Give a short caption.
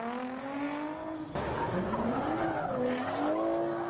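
Car engine revving hard while its rear tyres spin and skid in a burnout.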